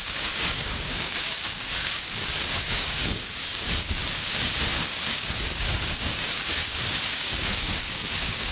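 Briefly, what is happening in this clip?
A plastic bag being crumpled and handled without a break: dense, crackling crinkle at an even, fairly loud level, with irregular low bumps from the handling.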